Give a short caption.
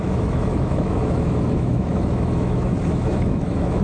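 BMW R 1250 GS Adventure's boxer-twin engine running steadily on a dirt track, heard from the bike itself under a constant rush of wind and riding noise. The engine note rises briefly a couple of times.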